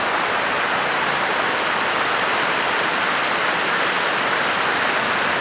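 Creek water running over a low rock ledge: a steady, even rush with no change.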